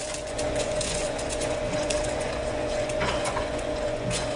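Grow-bed clay pebbles clicking and crunching against each other as hands dig through them, in irregular small clicks, over a steady low hum.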